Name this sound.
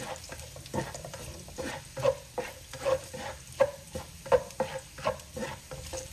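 frying garlic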